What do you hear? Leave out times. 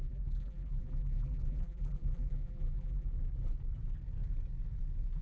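Car driving along a hill road: a steady low rumble of engine and road noise.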